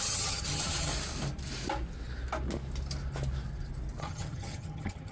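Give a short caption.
Homemade chimney brush on a long rod scraping inside a metal stovepipe chimney.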